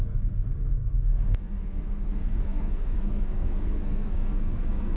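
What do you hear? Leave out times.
Steady low rumble of a passenger ferry's engines and hull vibration at sea, heard in several short clips joined by abrupt cuts.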